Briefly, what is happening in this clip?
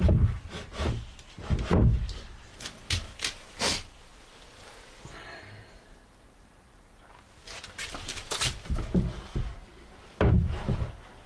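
Pine board knocking and bumping against the van wall and the backing board as it is forced into a tight fit behind it: irregular wooden thuds and knocks.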